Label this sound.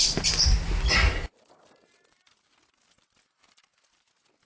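silence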